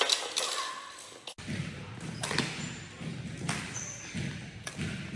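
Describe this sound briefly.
Badminton rally in a large gym hall.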